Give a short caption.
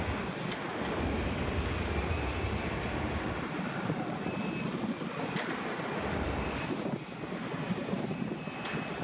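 Liebherr 974 demolition excavator tearing into the steel wall of a double-walled oil tank: sheet steel screeching and scraping in drawn-out squeals, with crunching metal and the excavator's diesel engine running under load.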